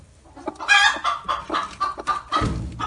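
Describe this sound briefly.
Chickens clucking.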